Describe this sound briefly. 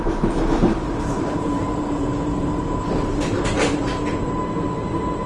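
Island Line Class 484 electric train running along the track: a steady rumble of wheels on rail under a constant whine.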